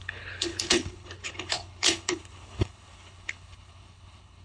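A run of small, sharp metallic clicks from a rimfire benchrest rifle action and dial indicator being handled on a steel mill table, about eight clicks in the first two and a half seconds and then quiet. A faint steady low hum runs underneath.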